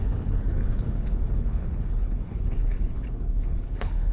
Maasvlakte Rotterdam, Netherlands - Maasvlakte containers
Container terminal at the port. Soundfield ST350, stereo decode.
Zuid-Holland, Nederland, 28 December 2014